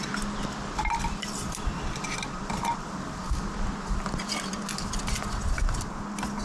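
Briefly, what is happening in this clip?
Light clicks and taps of small objects being handled, over a steady low hum.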